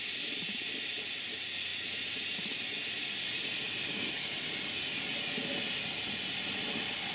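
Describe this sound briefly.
Stuart Major Beam model steam engine running on steam, heard as a steady soft hiss of escaping steam. The exhaust beat is barely audible because the engine runs so precisely and quietly.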